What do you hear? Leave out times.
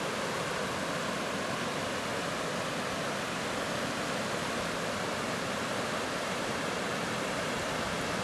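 Small waterfall: stream water pouring and splashing over a low ledge in a steady, unbroken rush.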